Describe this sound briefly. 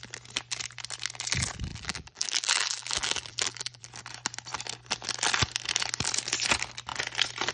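Foil wrapper of a Magic: The Gathering Ikoria draft booster pack being torn open and crinkled.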